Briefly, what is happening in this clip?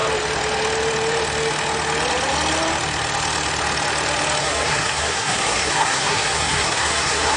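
Vintage tractor engines running at low speed as the tractors drive slowly past, several at once, a steady running sound with no break.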